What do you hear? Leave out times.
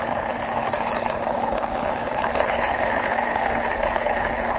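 Small DC motor in a plastic toy jeep running and driving the wheels through plastic gears, a steady whirring gear rattle as the toy rolls over rough ground.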